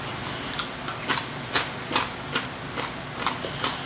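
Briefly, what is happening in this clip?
Spicy mixed noodles (bibimguksu) slurped several times.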